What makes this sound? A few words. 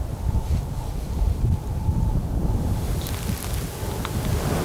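wind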